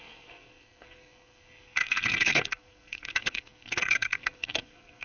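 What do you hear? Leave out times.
Handling noise close to the microphone.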